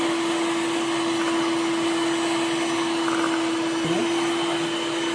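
Electric hand mixer running steadily at one constant speed, its beaters whirring through thick butter-cake batter in a stainless steel bowl, with a steady motor hum of unchanging pitch.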